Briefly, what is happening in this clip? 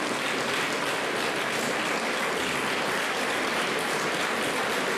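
Audience applause that breaks out as the last piano chord ends and keeps up at an even level.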